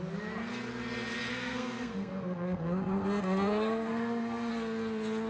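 Drift car engine held at high revs through a slide, its pitch steady apart from two brief dips and recoveries, with tyres squealing.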